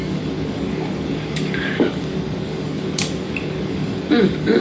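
A few sharp clicks and small cracks of crab shell being picked apart by hand, with a brief murmured voice about four and a half seconds in.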